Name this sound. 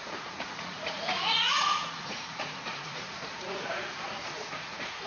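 bleating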